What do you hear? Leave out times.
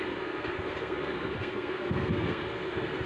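Hand-milking a Nili buffalo: thin jets of milk squirting from the teats into a steel pot already part-filled with milk, making a steady hiss.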